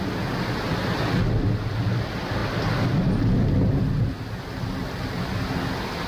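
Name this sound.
thunderstorm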